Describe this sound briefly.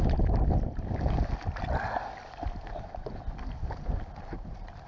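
Wind buffeting the microphone in gusts over water lapping against a small fishing boat's hull.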